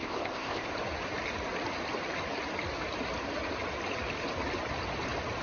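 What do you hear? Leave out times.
River water flowing steadily, with a couple of faint clicks late on.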